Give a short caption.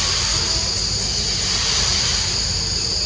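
Steady, high-pitched insect chorus droning without a break.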